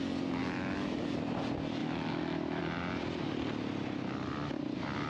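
Dirt bike engine running steadily under the rider at a cruising pace, with other dirt bike and quad engines coming and going in the mix.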